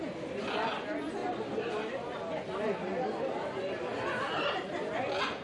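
Chatter of several people talking at once, with overlapping voices that no single word stands out from.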